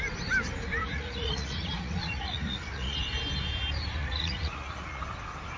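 Small birds chirping in short rising-and-falling calls over a steady low background rumble.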